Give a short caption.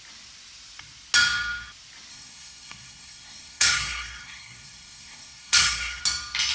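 Hammer striking steel tooling and iron on an anvil, each blow ringing out.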